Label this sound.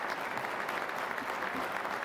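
applause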